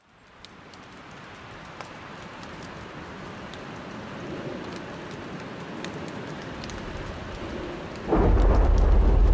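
Steady rain hissing with scattered drop ticks, fading in at the start. A little past eight seconds a loud thunderclap breaks in suddenly and carries on as a deep rumble.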